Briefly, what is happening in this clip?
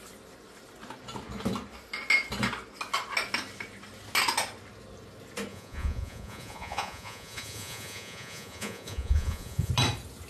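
Ceramic plates clinking and clattering against each other and the stainless-steel sink as they are hand-washed and stacked.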